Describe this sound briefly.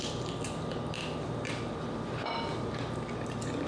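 Close-miked eating of fried chicken: scattered crunchy bites and wet chewing.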